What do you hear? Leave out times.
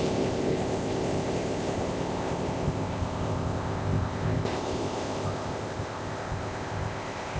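Small ocean waves breaking and washing up a sandy beach: a steady rush of surf that swells and eases slowly.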